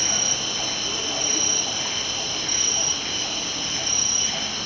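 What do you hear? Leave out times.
Rainforest insect chorus: several steady high-pitched drones at different pitches.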